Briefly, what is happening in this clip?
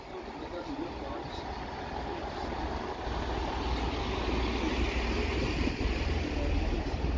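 GWR Class 165 diesel multiple unit arriving at a platform.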